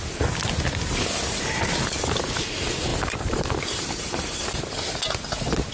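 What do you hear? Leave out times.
Clicks and rustles of a small gas camping stove and cook pot being handled and set up on its canister.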